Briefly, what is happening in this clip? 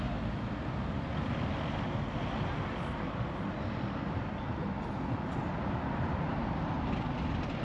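Road traffic passing steadily: cars and a double-decker bus driving by close at hand.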